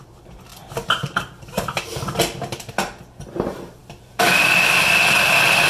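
Plastic bowl and lid of a Hamilton Beach mini food chopper clicking and clattering as they are fitted, then about four seconds in its motor starts and runs steadily with a high whine, grinding dill weed.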